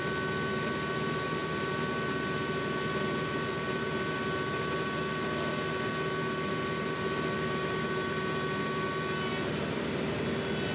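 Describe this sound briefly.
Caterpillar TH355 telehandler's diesel engine running steadily with a whine.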